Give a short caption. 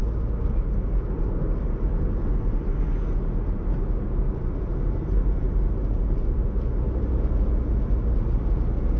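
Steady low road and engine rumble inside a moving car's cabin.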